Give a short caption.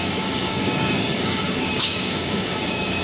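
Toilet-paper roll packing machine running.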